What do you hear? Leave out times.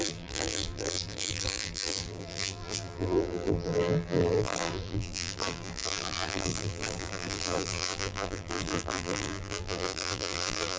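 Hand sanding of a toy case's surface to prepare it for repainting: quick, repeated rubbing strokes.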